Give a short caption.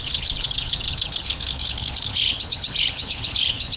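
Black-browed reed warbler singing.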